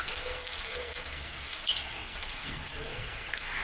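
Samosas deep-frying in hot oil in a steel kadhai: a quiet sizzle with scattered small crackles and pops.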